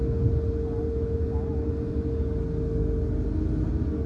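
Cat 320 hydraulic excavator's diesel engine running under load with a steady hydraulic whine as the bucket is drawn up the dirt slope.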